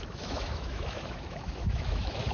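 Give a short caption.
Small waves lapping and trickling over a pebble shore, with wind buffeting the microphone.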